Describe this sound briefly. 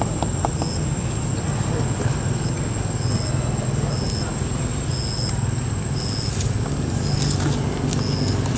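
Forest insects calling.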